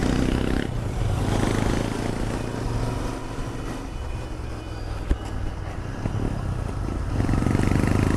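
Royal Enfield Interceptor 650's parallel-twin engine running under way on a gravel trail, its note swelling and easing twice. There is a single sharp knock about five seconds in.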